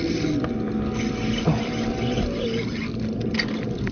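Electric trolling motor humming steadily, its pitch stepping down twice as its speed is turned down, with a couple of light clicks.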